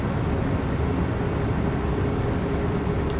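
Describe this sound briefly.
Steady hum and hiss of a ventilation or air-conditioning fan.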